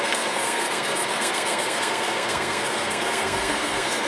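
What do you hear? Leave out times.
Steady whir of rack server cooling fans, with faint rubbing of a paper tissue wiping old thermal paste off a CPU heat sink.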